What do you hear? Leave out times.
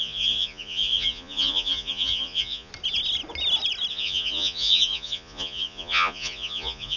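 Blue Wheaten Ameraucana chicks peeping constantly in high, rapid calls, with a hen giving a few lower clucks.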